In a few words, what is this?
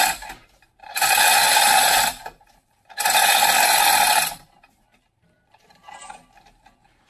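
chain hoist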